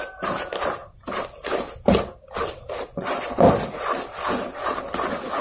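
A spoon stirring cake batter in a stainless steel bowl: repeated wet scraping strokes, about two a second, with two sharper clinks of the spoon against the bowl, about two and three and a half seconds in, the second the loudest and briefly ringing.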